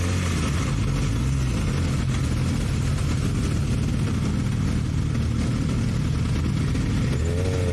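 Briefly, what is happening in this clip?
Suzuki GSX-S1000's inline-four engine running at low speed as the bike rolls along, its note steady with small rises and falls in pitch.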